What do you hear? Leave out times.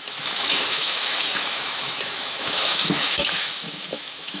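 Goat meat sizzling in a large metal wok, stirred and turned with a metal spatula that scrapes and knocks against the pan now and then; the sizzle drops briefly a few times between strokes.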